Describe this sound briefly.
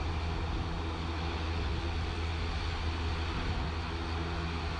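Dornier 328's twin turboprop engines and propellers running steadily at taxi power, a low even drone with a hum underneath.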